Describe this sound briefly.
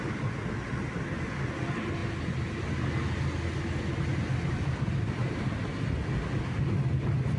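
Car driving through a road tunnel, heard from inside the cabin: a steady low engine and tyre drone.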